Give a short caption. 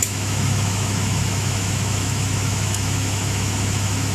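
Steady low hum of a running household machine with an even hiss over it, and a few faint, sharp clicks scattered through.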